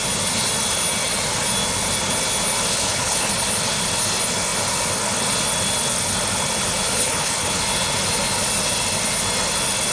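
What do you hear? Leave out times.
Sheriff's helicopter running steadily: loud, even engine and rotor noise with a thin high whine held unchanged throughout.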